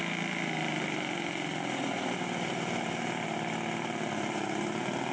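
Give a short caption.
Jeep CJ7's 258 cubic-inch (4.2 L) straight-six engine revving hard through a mud bog, its pitch rising and falling again and again. It grows louder as the Jeep nears, dips briefly.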